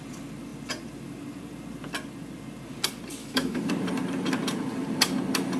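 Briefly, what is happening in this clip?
Scattered light clicks and taps of hand tools and small metal parts being handled while fitting ignition wiring under a car's hood, a dozen or so single ticks at irregular spacing.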